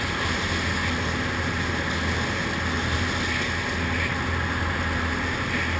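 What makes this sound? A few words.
ATV engine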